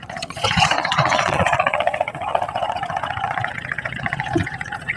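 A small engine running steadily with a fast, even pulse, with a splash of water and mud about a second in.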